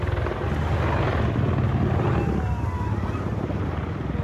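AH-64 Apache attack helicopter flying overhead, its four-blade main rotor beating in a rapid, steady chop over the engine noise.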